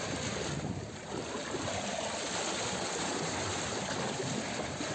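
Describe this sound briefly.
Rushing, bubbling water noise with a faint steady low hum in the first part.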